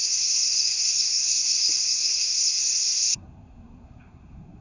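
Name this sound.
insects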